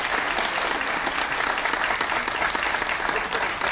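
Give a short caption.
Audience applause.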